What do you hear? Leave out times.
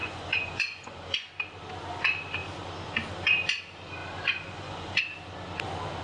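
Wooden rolling pin rolling out paratha dough on a hard worktop: a run of irregular sharp clicks and knocks as the pin rocks and strikes the surface, over a steady low hum.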